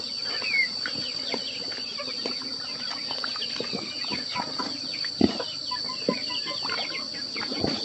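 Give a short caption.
Steady, high-pitched drone of insects shrilling.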